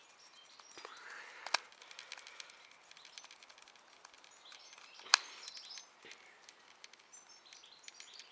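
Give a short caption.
Small clicks and scraping of a screwdriver and plastic parts as a battery-powered Motorized toy engine's battery compartment is screwed shut.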